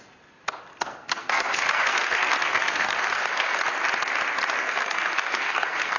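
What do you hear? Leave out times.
Audience applauding.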